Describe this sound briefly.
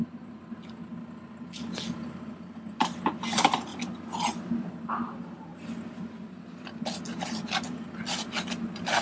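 A farrier's rasp filing a horse's hoof: a few scattered scrapes.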